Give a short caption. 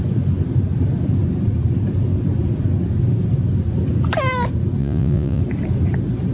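Domestic cat purring steadily close to the microphone.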